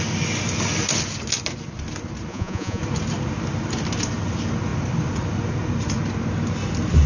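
A cat batting and clawing at a measuring tape against a cupboard door: two sharp knocks a little over half a second in, then scattered faint taps and scrapes.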